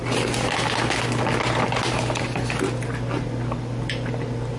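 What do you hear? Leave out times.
Ridged potato chips crunching as they are bitten and chewed.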